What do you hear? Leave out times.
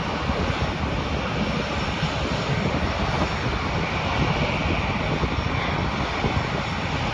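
Jet airliner engines at close range.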